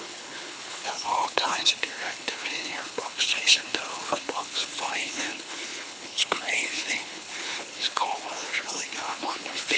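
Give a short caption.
A man whispering close to the microphone, with small clicks from his lips and mouth between words.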